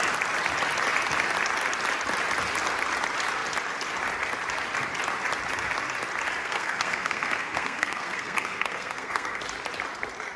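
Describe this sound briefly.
The last chord of a violin and cello duet dies away.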